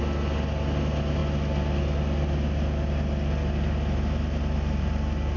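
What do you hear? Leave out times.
Heavy road-paving machinery (a road roller and an asphalt paver laying fresh hot asphalt) running with a loud, steady, low diesel engine drone.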